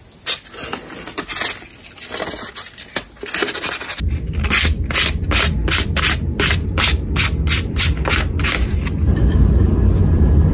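A shellacked wooden hand-plane knob rubbed back and forth on sandpaper laid on a flat stone slab, sanding the finish smooth between coats. Light handling clicks come first, then a run of even strokes, about two to three a second, that stops before the end.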